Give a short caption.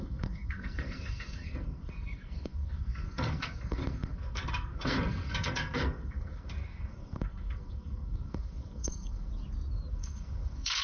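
Small clicks, scrapes and rustles of hands working a headlight unit and its rim into a Land Rover's front grille panel.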